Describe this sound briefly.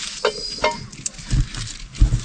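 Onions being peeled by hand with small knives: scattered soft clicks of blades and rustling of dry onion skins.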